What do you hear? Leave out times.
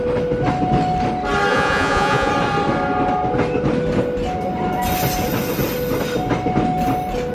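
Passenger train coaches rolling past with a steady clickety-clack of wheels over rail joints, while a level-crossing warning alarm repeats a high-low two-tone chime.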